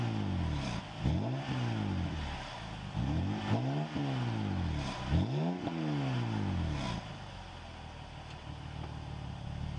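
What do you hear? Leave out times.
BMW 330i E90's straight-six through an Eisenmann sport exhaust.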